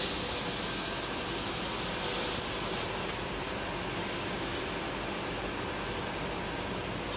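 Steady machine noise of a running polypropylene rope extrusion line with a 120 mm screw extruder: an even, unchanging din with a low hum underneath.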